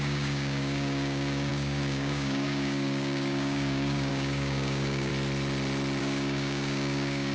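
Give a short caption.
Mini dumper's engine running at a steady speed while the machine drives with a load of rocks in its skip; a loud, even engine note that holds one pitch.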